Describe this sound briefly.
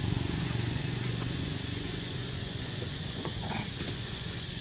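A motorbike pulling a tuk-tuk carriage drives past.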